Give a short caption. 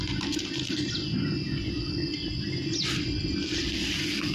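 Outdoor ambience: steady high insect chirring over a low steady rumble.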